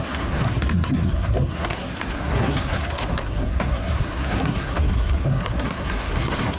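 Oar blades of a rowing eight splashing and churning the water as the crew rows past at race pace, a steady watery hiss with scattered sharp clicks.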